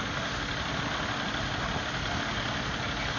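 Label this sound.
fire truck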